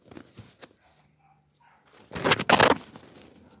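Leaves and nest material rustling against the phone as it is moved in close to a nest, with a few small clicks and one loud brushing rustle about halfway through.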